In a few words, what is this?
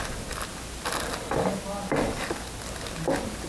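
knocks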